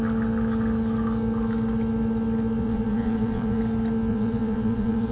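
Bezzera Aria espresso machine's vibratory pump humming steadily while it pushes water through the coffee puck during a shot.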